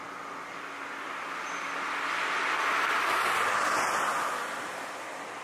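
A car driving past on a paved road: its tyre and engine noise swells to a peak about three and a half seconds in, then fades away.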